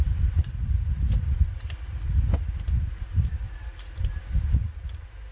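An insect chirping in short, evenly spaced high pulses, a run of three and then about six a few seconds later, over a loud, uneven low rumble with scattered clicks.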